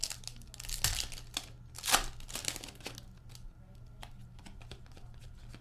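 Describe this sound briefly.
Trading cards being handled and sorted.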